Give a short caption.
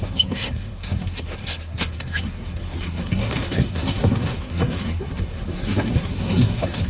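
Tourist train running along a rough farm track: a steady low rumble from the ride, with frequent rattles and knocks from the carriage.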